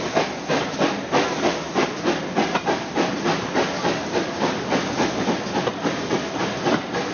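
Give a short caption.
Steam-hauled heritage train pulling out of a station and running through woods, heard from a carriage window.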